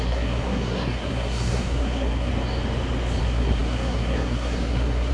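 Steady low rumble of a running vehicle.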